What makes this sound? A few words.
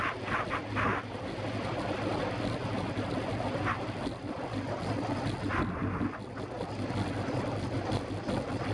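track bicycle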